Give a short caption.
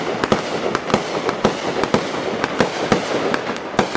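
A Winda 'Man Cave' 36-shot, 500-gram consumer fireworks cake firing.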